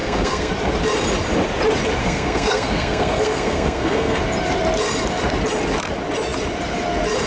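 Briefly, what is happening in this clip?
Southern Class 377 Electrostar electric multiple unit running past close by: a continuous rumble, the wheels clicking over rail joints and points, and a steady high-pitched wheel squeal.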